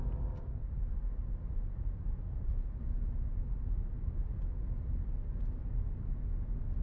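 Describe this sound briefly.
BMW 535i (F10) 3.0-litre turbocharged inline-six running at road speed, heard from inside the cabin with steady tyre and road rumble.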